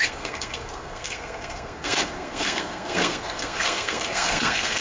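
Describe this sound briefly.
Eggs knocked and cracked on the rim of a metal basin of flour, a handful of sharp knocks.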